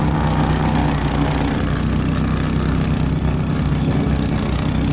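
Petrol snowblower engine running steadily as the machine throws snow.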